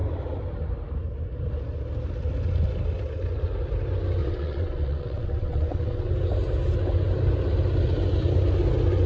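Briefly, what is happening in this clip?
Two diesel freight locomotives rumbling as they approach, growing gradually louder.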